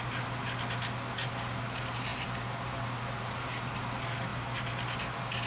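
Small kitchen knife peeling the skin off a chayote (chocho) squash in hand: soft, short scraping and slicing strokes, repeated irregularly, over a steady low hum.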